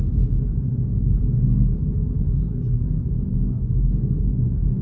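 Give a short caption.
Low, steady rumbling drone with several low tones held together, the ambient soundtrack of a video installation.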